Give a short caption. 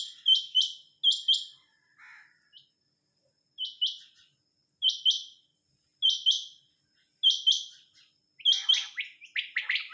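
Caged quails calling.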